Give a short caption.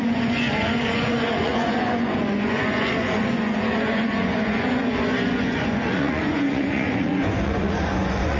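Engine of a single winged dirt-track race car running hard around the oval, its pitch rising and falling through the straights and turns.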